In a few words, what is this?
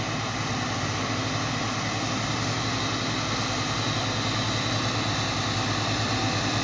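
truck engine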